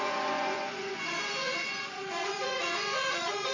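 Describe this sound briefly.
Trucks' air horns sounding almost without pause, several at once, in pitches that change from note to note.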